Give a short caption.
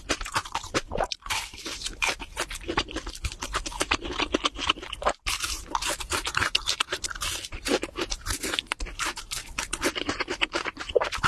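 Close-miked chewing of crispy fried chicken: dense, crackly crunches bite after bite.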